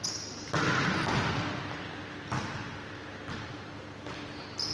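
A ball struck hard on the hall's court floor about a second in, its bang echoing through the large sports hall, followed by lighter knocks of the ball and footfalls. There are also a couple of short high squeaks.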